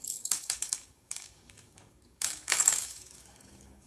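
Small buttons tipped out of a crocheted coin purse, clattering onto a tabletop as quick clusters of clicks: one burst in the first second, and a louder one about two and a half seconds in.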